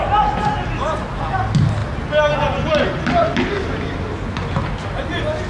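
Football being kicked on a grass pitch, with one sharp kick about one and a half seconds in and a few lighter knocks a second later, among players' shouts.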